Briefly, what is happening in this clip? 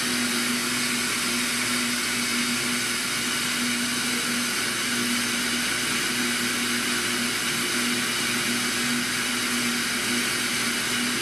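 A Walter Helitronic CNC tool and cutter grinder running its warm-up program, with the grinding spindle turning at about 2,000 RPM. It makes a steady machine hum with one constant tone over a high hiss.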